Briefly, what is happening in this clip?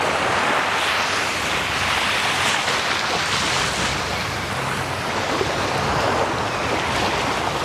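Small surf washing onto a sandy beach, a steady rush of breaking waves, with wind buffeting the microphone.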